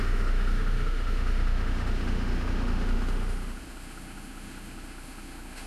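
A Tata lorry's diesel engine idling, loud and close at first. About four seconds in it drops to a quieter, farther-off steady idle.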